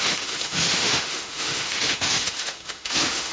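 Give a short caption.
Rustling and crinkling of sarees and their wrapping being lifted, folded and handled, with sharp crackles scattered throughout.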